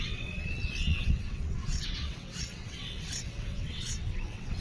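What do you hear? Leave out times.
Yellow-vented bulbul nestlings begging at the nest while the parent feeds them.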